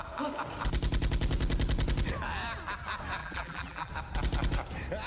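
Two bursts of rapid automatic gunfire: a long burst of about a second and a half, then a short burst of about half a second near the end.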